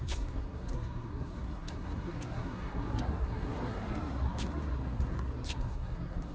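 City street traffic: a steady low rumble of cars running along the road, with scattered sharp clicks scattered through it.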